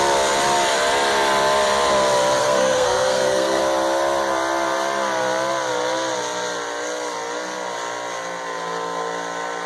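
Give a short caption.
Pulling pickup truck's engine at full throttle as it drags a weight-transfer sled down the dirt track, very loud with its pitch wobbling as the tyres bite and slip.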